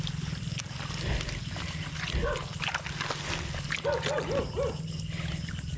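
Frogs croaking in short calls, four in quick succession around the middle, over a steady low drone, with wet leaves and mud rustling and clicking as a hand digs into a bullfrog's hole.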